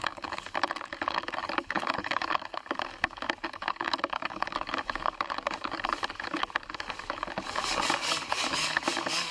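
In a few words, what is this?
rain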